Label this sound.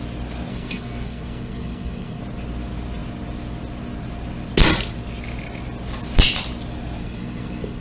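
desoldering pump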